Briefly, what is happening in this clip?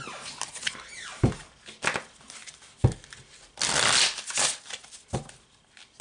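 A deck of tarot cards being handled and shuffled by hand: scattered taps and clicks of the cards.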